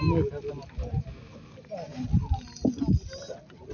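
Several people talking at once, a voice loudest at the start, then quieter scattered chatter with a few short clicks.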